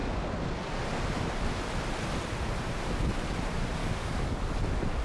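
Whitewater of a Class III river rapid rushing and churning around a raft in a steady, loud wash of water noise, with wind buffeting the microphone.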